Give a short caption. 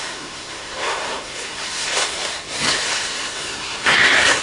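A person moving about: clothes rustling and small knocks in a few short bursts.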